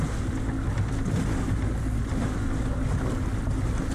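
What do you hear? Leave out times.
Outboard motor running steadily, pushing a small aluminium jon boat through the water, with a low hum under water rush and wind buffeting the microphone.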